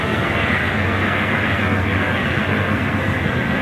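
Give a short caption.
Amtrak bilevel passenger cars rolling past on the rails and pulling away, a steady, continuous noise of steel wheels on track.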